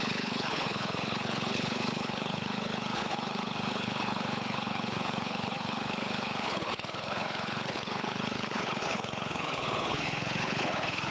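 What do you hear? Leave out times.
Dynamark lawn tractor's engine running steadily as it is ridden.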